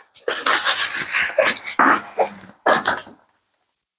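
A fabric backpack being handled, its fabric rustling and its zippers rasping in a run of short scrapes as its pockets are worked open.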